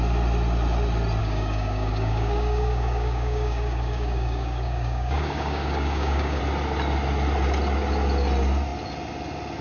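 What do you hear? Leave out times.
Komatsu D31 bulldozer's diesel engine running under varying load.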